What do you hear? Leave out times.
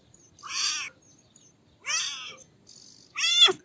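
Kitten meowing over and over.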